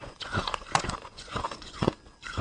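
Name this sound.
ice chewing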